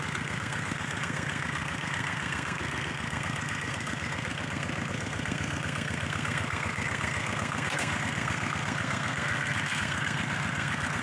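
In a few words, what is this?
walking tractor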